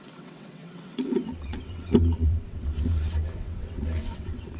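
Socket and ratchet on a brake caliper's banjo bolt: a few sharp metal clicks and knocks as the bolt is snugged down, the loudest a little over two seconds in. About one and a half seconds in, a steady low rumble starts underneath and keeps going.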